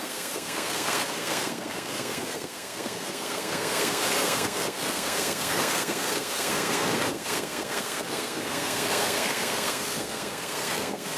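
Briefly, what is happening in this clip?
Motorboat running fast over open water: rushing spray and water along the hull mixed with heavy wind buffeting the microphone, and a faint steady engine hum underneath.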